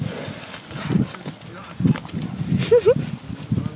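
Dairy cow grazing at close range, tearing and cropping grass in irregular low rips. A brief two-note squeaky call is heard about three seconds in.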